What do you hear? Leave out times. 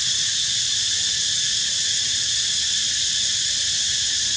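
Loud, steady insect chorus: a shrill, unbroken drone that does not change.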